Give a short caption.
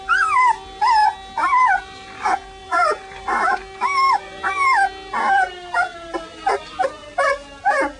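Young Saluki puppies squeaking and whimpering again and again in short high calls while nursing.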